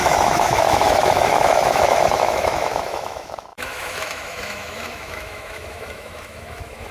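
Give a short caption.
Razor E90 electric scooter's modified DC motor whining as the scooter accelerates.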